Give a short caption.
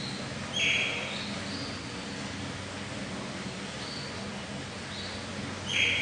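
Eurasian otter calling.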